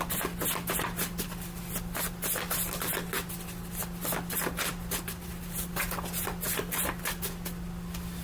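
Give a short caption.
Deck of reading cards being shuffled by hand: a quick, irregular run of crisp clicks and riffles, over a faint steady low hum.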